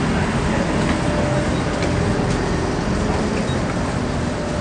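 Tram pulling in along the platform at a street stop: a steady low rumble of wheels and running gear, with a thin steady whine joining about one and a half seconds in.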